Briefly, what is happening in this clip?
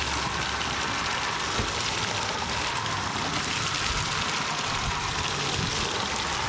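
Natural spring water splashing down a stacked-stone column onto rocks and moss, a steady rush of falling and spattering water.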